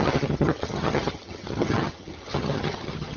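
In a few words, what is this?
footsteps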